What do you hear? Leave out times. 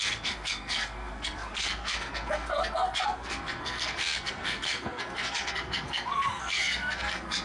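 A flock of gulls calling close by: many short harsh cries packed tightly together, a few of them sliding in pitch.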